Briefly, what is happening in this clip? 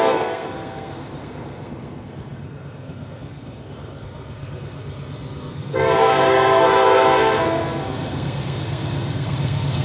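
CSX diesel-electric freight locomotives approaching at full throttle (notch 8), their engine rumble growing steadily louder.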